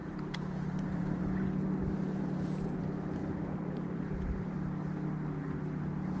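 Bow-mounted electric trolling motor on a bass boat, humming steadily and growing a little louder about half a second in.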